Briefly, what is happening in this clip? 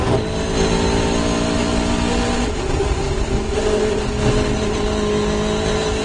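Caterham Seven race car's tuned 2.0-litre Ford Duratec four-cylinder engine at full racing pace.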